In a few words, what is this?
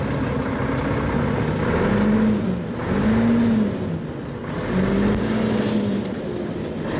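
truck engine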